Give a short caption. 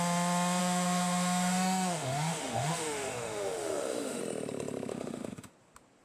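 Two-stroke Husqvarna chainsaw cutting through a log at full throttle on its first run, going through its heat cycles. Its pitch dips and comes back up several times as the throttle is eased between cuts.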